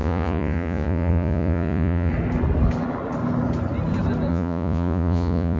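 A steady, low engine drone with wind rumbling on the microphone.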